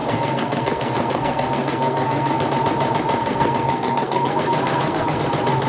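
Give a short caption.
CNY E960 portable embroidery machine stitching a design.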